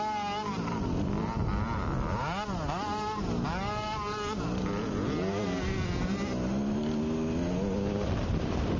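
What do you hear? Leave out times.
Small youth dirt-bike engines revving up and down over and over as they ride a twisting trail, the pitch rising and falling with each blip of the throttle.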